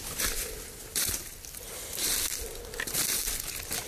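Footsteps crunching through dry bamboo leaf litter, a crackling step about once a second.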